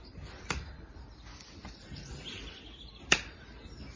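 Punches striking hand-held focus mitts: three sharp slaps, the second one the loudest.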